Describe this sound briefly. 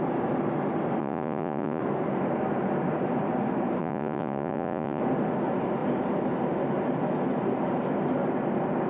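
Steady cabin noise inside a Boeing 737-800 airliner in flight: a constant rush of air blended with the drone of its CFM56 turbofan engines, unchanging throughout.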